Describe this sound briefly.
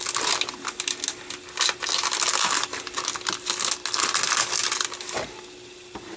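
Thin clear plastic bag crinkling and rustling in dense, irregular crackles as it is slit open and pulled off plastic model-kit sprues.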